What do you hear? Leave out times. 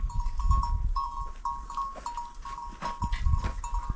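Light knocks and scrapes of concrete blocks and mortar as a block wall is being laid, over a low rumble of wind, with a steady chirping two-note tone going on in the background.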